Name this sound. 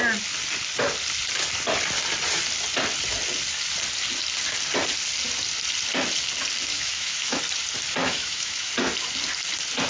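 frying food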